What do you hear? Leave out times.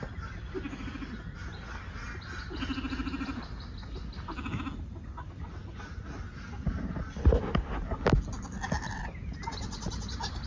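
An animal bleating in short calls several times in the background.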